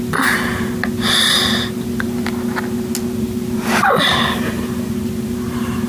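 Soft breaths or gasps and a few small clicks of handling, over a steady low hum.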